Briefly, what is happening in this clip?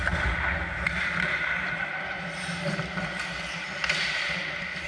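Ice hockey play: skate blades scraping the ice, with sharp clacks of sticks and puck against a steady hum.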